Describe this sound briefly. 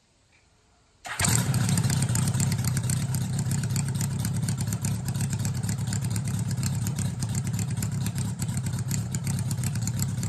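1982 Honda GL1100 Gold Wing's flat-four engine through slip-on straight pipes, loud and unmuffled.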